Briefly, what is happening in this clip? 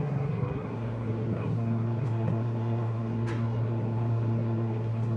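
Electric fans in a home-built paint booth running with a steady hum that holds several fixed tones, with a few faint clicks.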